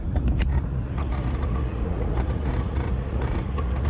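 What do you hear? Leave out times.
Bicycle riding noise: wind rumbling on the camera's microphone, with the bike creaking and rattling as it rolls.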